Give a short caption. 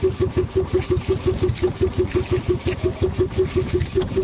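Small outrigger fishing boat's engine running with a steady, rapid, even thumping beat.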